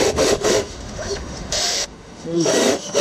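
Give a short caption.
Scale RC crawler's electric motor and geared drivetrain whining in short bursts as the truck is driven over wet rock.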